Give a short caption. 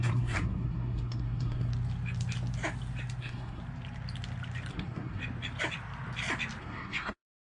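White domestic ducks close by making a scatter of short quacks and sharp bill clicks, over a steady low hum.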